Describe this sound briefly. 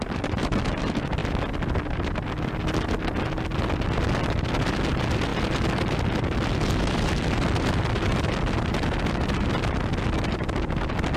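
Motorboat running steadily under way with a faint steady engine tone, buried under loud wind buffeting on the microphone.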